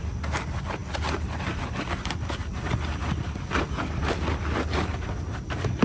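Bristle wheel brush scrubbing a foam-covered alloy wheel: irregular short wet scratching strokes as it works between the spokes, with a couple of sharper clicks near the end. A steady low hum runs underneath.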